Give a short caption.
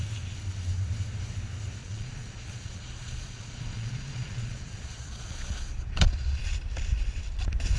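Snowboard sliding and carving over snow, a steady scraping rumble with wind on the microphone.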